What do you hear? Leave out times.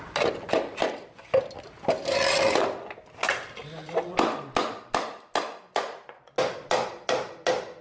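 Hammer driving a chisel-type tool into a steel scooter exhaust silencer to break out the catalytic converter inside.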